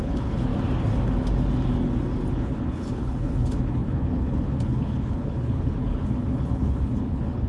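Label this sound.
vehicle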